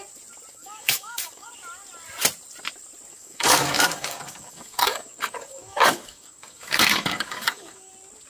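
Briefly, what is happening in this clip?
Irregular sharp knocks and clacks, about a dozen.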